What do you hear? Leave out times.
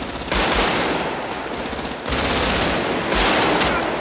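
Sustained automatic assault-rifle fire from several guns in a street gunfight. Long bursts run together, with a few brief breaks.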